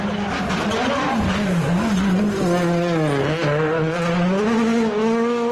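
Rally car's turbocharged four-cylinder engine at high revs as the car passes. The pitch drops briefly about one and a half seconds in and again, more sharply, in the middle as the driver lifts or changes gear, then climbs steadily as it accelerates away.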